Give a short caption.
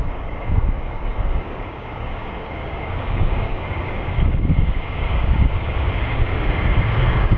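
Airbus A340-300's four CFM56-5C4 turbofan engines at taxi power.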